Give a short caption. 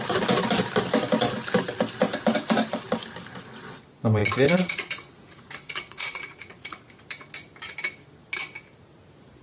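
Wire whisk beating egg in a stainless steel bowl: fast, steady clinking and scraping of metal on metal.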